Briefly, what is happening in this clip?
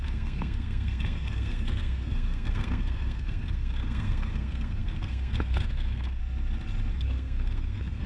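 Can-Am Spyder ST Limited three-wheeled motorcycle being ridden at steady road speed: a continuous, steady rumble of engine and road noise, heaviest in the low end.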